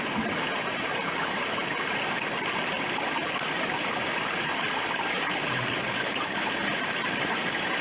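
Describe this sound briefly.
Shallow woodland brook trickling over mossy stones: a steady, faint rush of running water, with a few small ticks.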